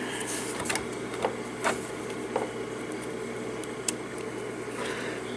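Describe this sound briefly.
Scattered light clicks and knocks of a small speaker driver and its wires being handled against the jukebox's open plastic housing, over a steady low background noise.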